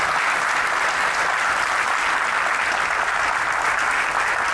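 Audience applauding, a dense steady round of clapping from a full hall.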